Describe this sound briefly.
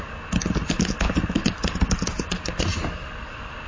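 Typing on a computer keyboard: runs of rapid key clicks in three bursts.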